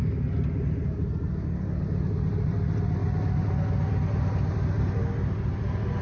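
Pickup truck engine idling steadily with a low hum.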